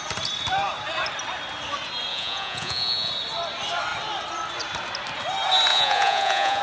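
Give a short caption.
Indoor volleyball match in a large, echoing hall: a steady din of many voices and players calling out, with sharp ball contacts and short high squeaks from the court.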